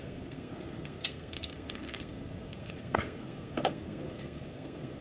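Soft, scattered crackles and wet clicks from a cooked shell-on shrimp being peeled by hand and chewed, bunched in a few short clusters.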